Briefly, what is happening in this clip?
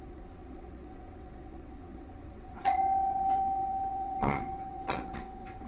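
Driver's cab of an NS Sprinter train with a steady running hum.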